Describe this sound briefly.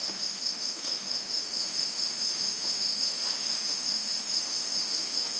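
Night insect chorus of crickets and other insects: a steady shrill at several high pitches, the lowest a fast pulsing trill, with a few faint clicks.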